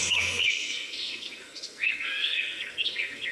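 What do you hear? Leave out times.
Many small birds chirping and singing in overlapping, quick whistled calls.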